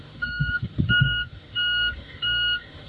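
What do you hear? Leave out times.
Dump truck diesel engine running under load while the tipper bed lifts.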